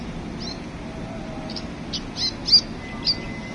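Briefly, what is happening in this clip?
Sparrows chirping: short, sharp chirps, about a dozen, scattered irregularly with uneven gaps.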